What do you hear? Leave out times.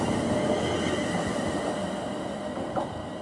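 Class 360 electric multiple unit pulling away, its traction motors whining and stepping up in pitch over the rumble of the wheels on the rails.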